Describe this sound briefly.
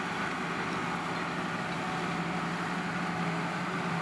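Valtra tractor's diesel engine working steadily under load as it pulls a four-furrow plough through the soil. It gets gradually louder.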